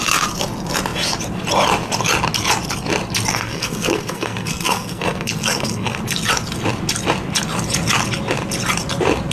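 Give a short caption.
Biting and crunching into blocks of ice with frozen fruit inside, with chewing in between: many sharp, irregular crunches throughout.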